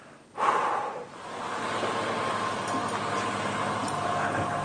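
A motor vehicle's engine running with a steady hum, louder from about a second in.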